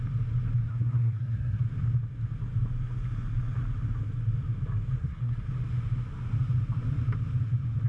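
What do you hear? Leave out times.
Heavy wind buffeting on the microphone over the rushing hiss of water and spray along a racing yacht's hull as it surfs downwind at speed.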